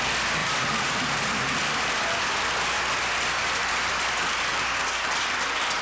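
Audience applauding steadily, a dense even clatter of many hands, heard through a worn VHS transfer.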